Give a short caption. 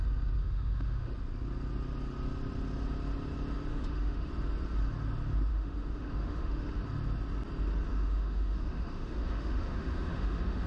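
Kawasaki Versys-X 300's parallel-twin engine running while riding at a steady pace, its pitch drifting up and down a little with the throttle, over a strong low rumble of wind and road noise.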